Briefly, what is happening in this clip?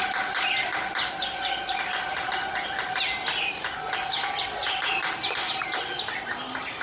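Birds chirping and twittering throughout.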